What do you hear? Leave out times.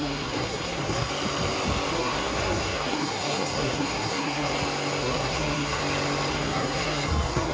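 Small electric water pump motor running with a steady hum.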